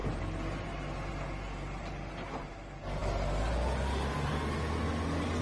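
Heavy truck engine running. About two and a half seconds in it turns louder and deeper, with a faint rising whine.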